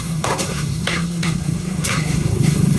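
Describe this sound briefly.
Egg frying in a pan on a street-stall stove, a metal spatula striking and scraping the pan several times over a sizzle.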